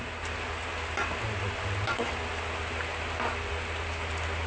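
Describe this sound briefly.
Metal spoon stirring chicken and tomatoes in an aluminium pot, clinking against the pot a few times, over the soft sizzle of the simmering contents and a steady low hum.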